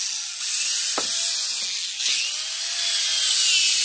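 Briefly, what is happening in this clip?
A 1950s electric drill spinning a wire wheel against an aluminium lawnmower cylinder head, scrubbing off baked-on carbon. The motor's whine wavers up and down in pitch as the wheel is pressed harder or eased off, with a steady scratchy brushing over it.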